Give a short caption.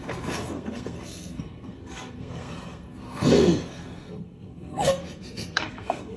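A cat dragging a bag of dry cat food across a tiled floor: the bag rustles and scrapes on and off.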